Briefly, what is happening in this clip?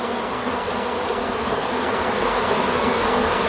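A swarm of honey bees buzzing in a dense, steady hum as the bees move into a hive box, the hum growing gradually louder.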